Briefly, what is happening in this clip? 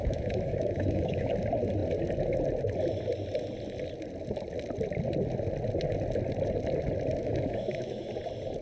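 Underwater scuba breathing heard through a waterproof camera housing.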